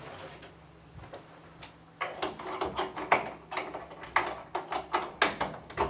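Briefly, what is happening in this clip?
A room door being locked from inside.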